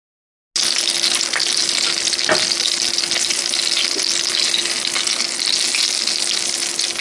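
Syrniki (cottage-cheese pancakes) sizzling and crackling as they shallow-fry in hot oil in a pan. The sizzle starts suddenly about half a second in after silence. A few sharp clicks come as a wooden spatula moves the pancakes.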